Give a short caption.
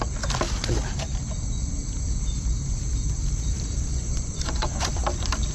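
Night insects, crickets among them, chirring steadily over a low rumble.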